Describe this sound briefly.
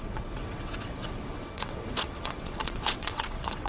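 Hex screwdriver turning small screws to fasten an RC car steering servo into its mount.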